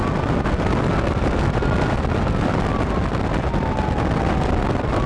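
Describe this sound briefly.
Fire engine siren wailing.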